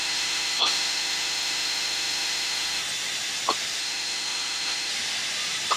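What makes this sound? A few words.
intercom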